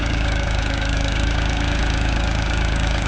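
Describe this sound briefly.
New Holland 3630 TX Plus tractor's three-cylinder diesel engine running steadily under load while pulling a disc harrow. The throttle is set at 1700 rpm, and the engine is pulled down to about 1500 rpm.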